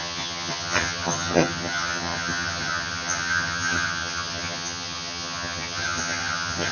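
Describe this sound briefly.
A horse moving about and feeding.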